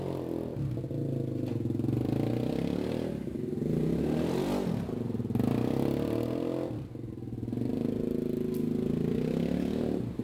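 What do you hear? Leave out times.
Suzuki LTZ250 quad's single-cylinder four-stroke engine revving up and down again and again as the quad drifts in circles on snow.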